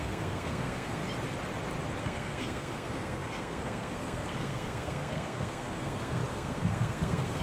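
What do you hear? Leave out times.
Steady outdoor background noise, with a few faint, short high chirps scattered through it.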